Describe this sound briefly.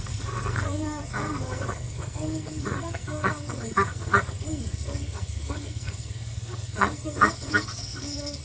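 Poultry calling.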